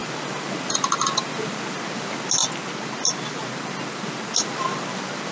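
Computer mouse clicks, faint against near silence: a quick flurry about half a second in, then single or paired clicks every second or so.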